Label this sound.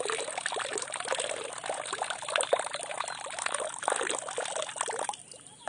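water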